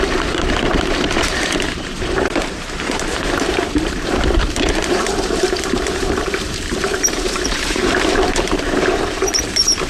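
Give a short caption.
Mountain bike riding down a muddy forest trail.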